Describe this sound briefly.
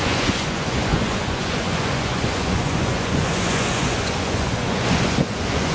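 Ocean surf crashing against dark rocks and surging through a rock channel, throwing spray.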